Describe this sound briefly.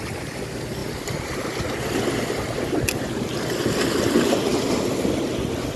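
Sea waves washing against a rocky shore, with wind buffeting the microphone.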